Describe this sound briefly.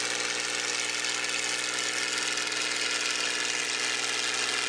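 John Deere 4010 gasoline tractor's six-cylinder engine running under heavy load as it drags a weight-transfer pulling sled at a slow crawl, its pitch holding nearly steady throughout.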